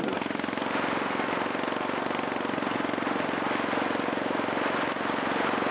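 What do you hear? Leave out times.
Motorcycle engine running at a steady speed while riding along a dirt road, over a steady rush of noise.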